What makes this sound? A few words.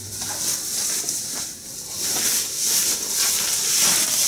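jacket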